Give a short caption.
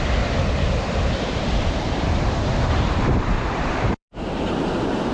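Surf washing on the shore with wind buffeting the microphone: a steady rushing noise.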